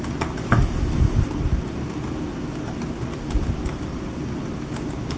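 Keystrokes on the OneGx1 mini laptop's small keyboard during two-finger typing: irregular, scattered key clicks.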